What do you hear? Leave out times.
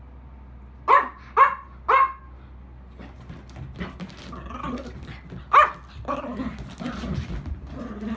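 An English bulldog and a miniature pinscher play-fighting: sharp barks.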